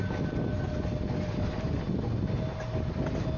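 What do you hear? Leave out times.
Steam train with passenger coaches running past at a distance: a steady rumble with scattered clicks, heavily mixed with wind buffeting the microphone.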